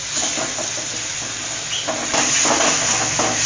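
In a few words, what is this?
frying stirring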